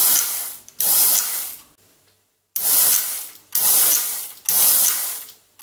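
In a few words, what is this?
calculator motor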